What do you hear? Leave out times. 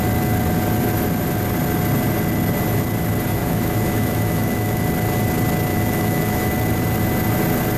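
Helicopter in steady flight, heard from inside the cabin: a constant engine and rotor drone with steady high whining tones over it.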